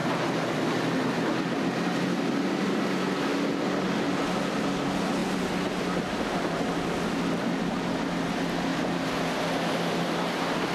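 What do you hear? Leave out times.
Waves and surf washing, with wind buffeting the microphone and the steady hum of motorboat engines running underneath.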